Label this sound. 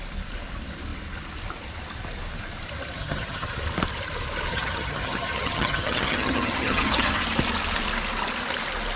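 stream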